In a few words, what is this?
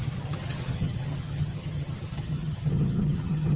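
wind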